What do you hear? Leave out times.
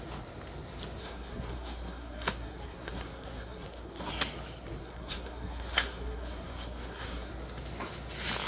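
Stiff paper being handled, oracle cards and guidebook pages.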